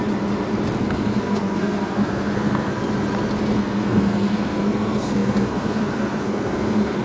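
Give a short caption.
Semi truck's diesel engine running steadily at cruising speed with tyre and road noise, heard from inside the cab as a constant low hum.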